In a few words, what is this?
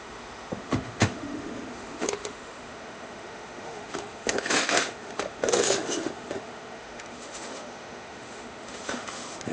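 rummaging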